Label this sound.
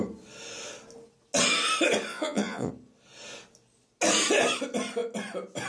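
cough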